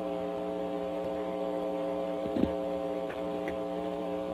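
Steady electrical mains hum on a phone-call line, with a faint single tick about two and a half seconds in.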